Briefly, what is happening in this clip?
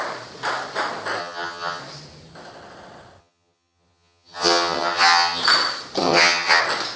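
Table tennis ball struck back and forth in a rally.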